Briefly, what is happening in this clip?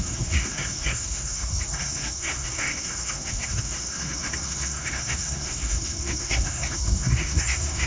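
A flock of ducks, geese and swans being fed, with many scattered short calls over a steady high-pitched hiss.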